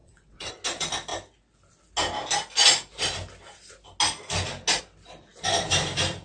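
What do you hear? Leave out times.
Eating utensils clinking and scraping against dishes in four short bursts of clatter.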